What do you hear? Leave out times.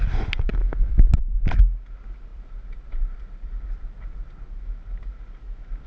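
Mountain bike riding down a rough trail.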